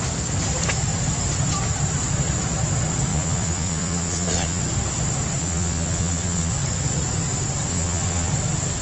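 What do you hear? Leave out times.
Outdoor forest ambience: a steady high-pitched insect drone over an even low rumble, with a few faint clicks.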